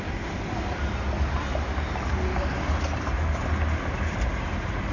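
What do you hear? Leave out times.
Road traffic at a street intersection: a steady wash of passing cars with a heavy low rumble.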